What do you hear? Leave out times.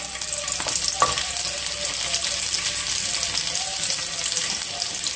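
Whole peeled garlic cloves sizzling in hot oil in a pan.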